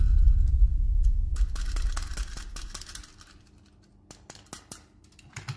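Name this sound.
toy packaging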